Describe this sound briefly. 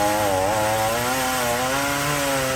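Two-stroke chainsaw cutting through a fallen tree trunk, its engine pitch wavering up and down under load.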